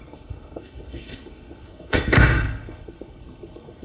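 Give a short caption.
A ceramic dish set down inside an LG over-the-range microwave with a short clatter.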